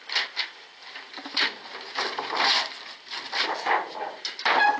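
Large sheets of paper being rustled and flipped over on a table: a rapid, irregular series of crinkling swishes, with the loudest one near the end.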